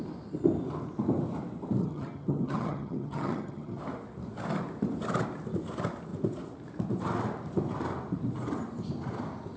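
Horse cantering on sand footing in an indoor arena: a steady rhythm of muffled hoofbeats, a stride roughly every half second.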